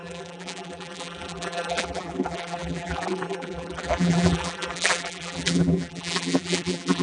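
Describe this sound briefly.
Seawater splashing and trickling as a plastic bag is dunked and rinsed over the side of a boat, with irregular splashes and crinkles of plastic.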